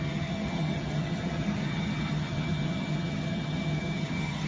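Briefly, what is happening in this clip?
Wet/dry shop vacuum motor running steadily with a high whine while condenser coils are vacuumed clean.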